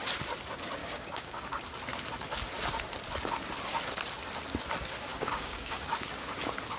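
Footsteps on a leaf-strewn dirt path: irregular footfalls and scuffs, with a dog panting.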